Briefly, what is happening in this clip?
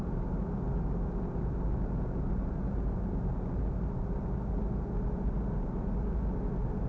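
Steady engine drone and road noise heard from inside the cabin of a vehicle cruising at an even speed, loud and unchanging throughout.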